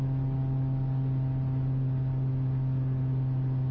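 Volkswagen car's engine heard from inside the cabin, holding a steady high-speed cruise at over 200 km/h: an unchanging drone with tyre and wind noise underneath.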